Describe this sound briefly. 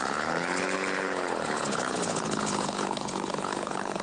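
Wallis autogyro's engine and pusher propeller running.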